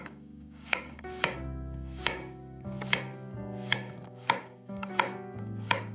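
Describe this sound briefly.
Chef's knife slicing zucchini on a wooden cutting board.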